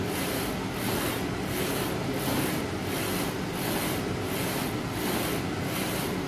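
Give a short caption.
60x90 UV flatbed printer running while it prints: a steady mechanical hum and whir.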